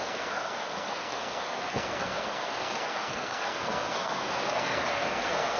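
Steady hiss of wind and rain, with a few faint ticks.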